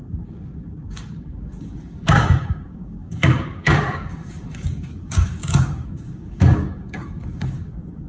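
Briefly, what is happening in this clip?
Knife and raw lamb legs knocking and slapping on a wooden butcher's block while the meat is trimmed.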